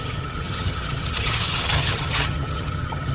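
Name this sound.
food wrapper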